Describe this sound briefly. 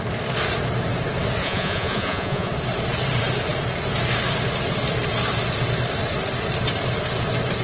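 Tofu, egg and garlic chives sizzling in a steel wok as they are stir-fried with a ladle, with a steady hiss over a steady low hum.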